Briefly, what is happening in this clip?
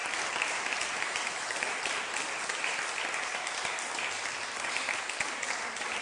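Audience applauding steadily, a dense clatter of many hands clapping.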